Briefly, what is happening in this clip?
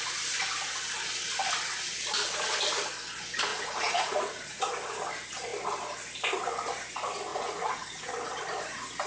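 Water running from a tap, with many short swishing strokes of a razor being drawn upward over stubble and rinsed.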